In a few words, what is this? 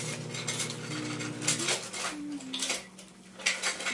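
chopsticks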